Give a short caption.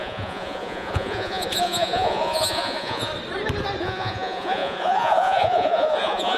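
Basketball dribbled on a hardwood gym floor, the bounces echoing in a large hall under steady crowd chatter.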